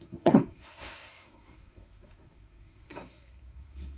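Handling noise from fitting a fuel hose onto a lawnmower carburetor and taking up pliers for its clip: two short knocks, about half a second in and about three seconds in, with faint small clicks between.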